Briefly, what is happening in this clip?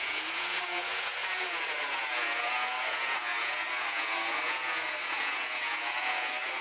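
Angle grinder with a grinding disc cutting through the plastic housing of a Kärcher pressure washer, its whine wavering up and down with the load.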